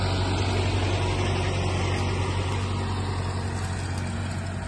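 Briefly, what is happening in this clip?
Tractor engine running steadily as it pulls a rotary hoe through dry, crusted soil, easing off a little as it moves away.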